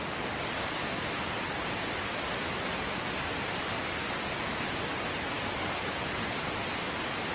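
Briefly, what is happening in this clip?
Steady, even rush of a waterfall plunging into its pool.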